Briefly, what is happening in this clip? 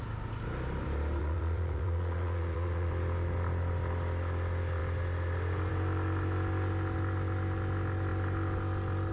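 Motorcycle engine running while riding.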